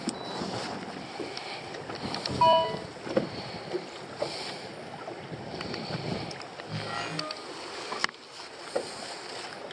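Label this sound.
wind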